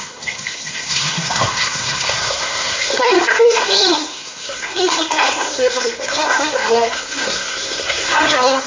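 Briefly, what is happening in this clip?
Women's voices talking on and off over a steady rush like running water from a tap.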